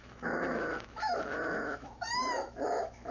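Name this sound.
puppy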